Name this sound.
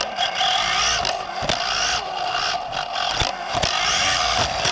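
RC car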